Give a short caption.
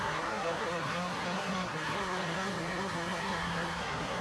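Onboard sound of a Trans Am race car's engine at racing speed, running at high revs and climbing in pitch as it accelerates out of a corner.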